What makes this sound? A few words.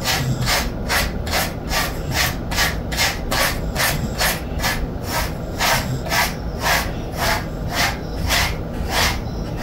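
dog brushing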